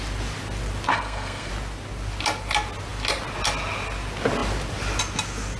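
A handful of sharp, irregular clicks and light knocks, about eight in all and loudest a little after two and three seconds in, as a man moves about and sits down on a sofa. They sit over a steady low hum on the old film soundtrack.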